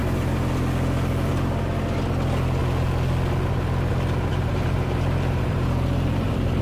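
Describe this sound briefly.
50 HP Massey Ferguson tractor engine running steadily under load at a set throttle while it pulls a rotavator through the field soil.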